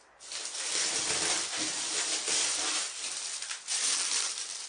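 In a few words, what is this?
plastic bag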